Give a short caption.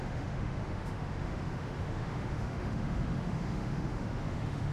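Road traffic.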